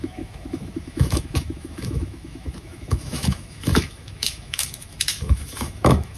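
Scattered light clicks and taps of stamping tools being handled on a craft desk: a clear acrylic stamp block picked up and a stamp fitted to it, with a firmer knock about six seconds in.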